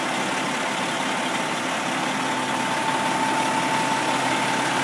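Fire truck's diesel engine running steadily, with a faint steady whine above the hum.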